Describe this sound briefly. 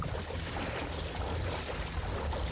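Wind rumbling on the microphone at the edge of a choppy lake, with the faint wash of small waves.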